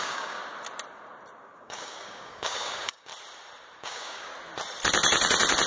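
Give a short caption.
Lage MAX-11 mkII submachine gun, an open-bolt gun with a full-auto-only trigger, firing about fifteen bursts of automatic fire. Most bursts are brief.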